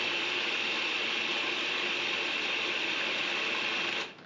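Food processor running steadily while it blends basil pesto, then switching off about four seconds in.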